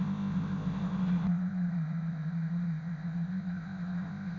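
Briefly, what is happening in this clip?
P&M Quik GT450 flexwing microlight's Rotax 912 engine and pusher propeller running at take-off and climb power: a loud, steady drone heard from on board, with wind rushing over the microphone.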